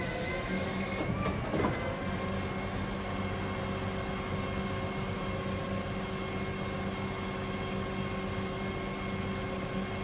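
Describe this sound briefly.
Dennis Elite 2 refuse truck with an Olympus body running its rear bin-lift hydraulics: a steady hum of several tones from the engine and hydraulic pump, dipping and gliding in pitch a few times as the lifts are worked.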